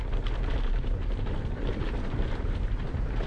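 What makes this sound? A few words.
wind noise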